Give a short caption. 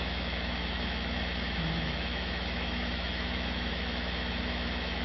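Steady, fan-like hiss with a constant low hum underneath: unvarying background machine noise.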